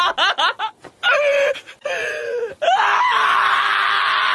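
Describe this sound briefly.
A man screaming in short bursts.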